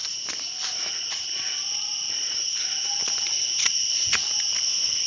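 A steady, high-pitched insect chorus, with scattered clicks and crunches of footsteps on dry leaf litter.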